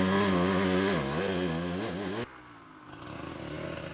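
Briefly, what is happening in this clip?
A 2003 Kawasaki KX125 two-stroke, single-cylinder dirt bike engine revs hard under load up a rough hill climb. Its pitch swings up and down repeatedly as the throttle is worked over the bumps.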